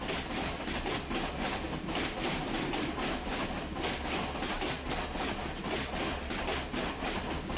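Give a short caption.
A diesel passenger train approaching and running past close by, with a deep rumble.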